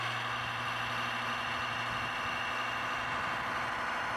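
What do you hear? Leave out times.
Radio-controlled Liebherr LRT 1100-2.1 model crane running as its boom is worked: a steady low hum under a motor whine.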